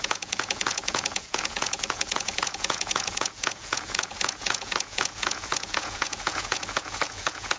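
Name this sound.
stone axe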